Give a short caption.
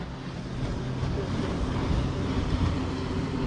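Small motorboat's engine running with a steady hum as it passes offshore.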